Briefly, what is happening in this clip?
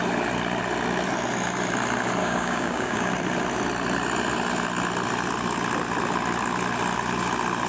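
Diesel farm tractor engine running steadily under load as it drives a rotary tiller through wet paddy mud.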